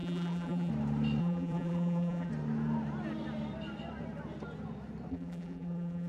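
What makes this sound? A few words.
engine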